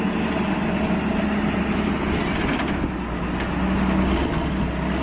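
Hino 500 dump truck's diesel engine running steadily with a low rumble as the loaded truck pulls slowly forward.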